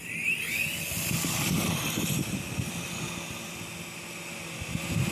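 Toy helicopter's small electric motor and rotor starting suddenly about a third of half a second in, then running with a steady high whine that rises briefly soon after. A few low knocks sound under it.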